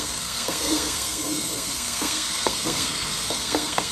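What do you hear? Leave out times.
Spaghetti, chicken and vegetables sizzling in a hot non-stick pan while a plastic spatula stirs and tosses them. The spatula gives about a dozen light, irregular taps and scrapes against the pan over the steady hiss of frying.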